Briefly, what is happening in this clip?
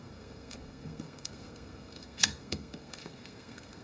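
Hands kneading and folding a large lump of clear slime in a glass dish: scattered sticky clicks and pops.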